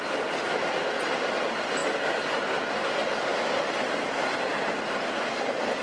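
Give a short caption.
Freight train of autorack cars rolling past close by on a curve: a steady rumble and clatter of steel wheels on rail.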